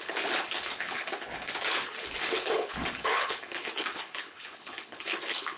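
Crinkly plastic snack bag being pulled and twisted as it is torn open: dense, irregular crackling, with a brief pitched sound about three seconds in.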